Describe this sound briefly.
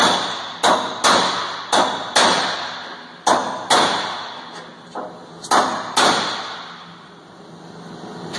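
Hammer blows on sheet-metal car bodywork: about a dozen sharp, ringing strikes at an uneven pace.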